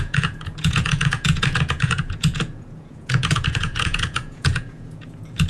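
Computer keyboard being typed on in fast runs of keystrokes, with a short pause a little past the middle and another near the end.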